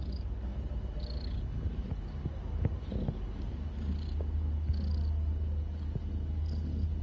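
Domestic cat purring steadily as it is rubbed and petted by hand, the purr growing louder about halfway through, with small scuffs from the handling.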